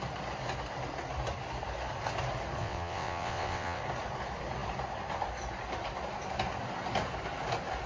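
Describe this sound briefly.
Model train running on the layout: a steady whir from the locomotive's motor and wheels.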